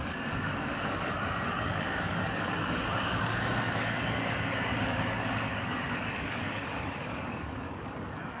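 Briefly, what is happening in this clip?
Road traffic: double-decker buses and cars driving past on a street.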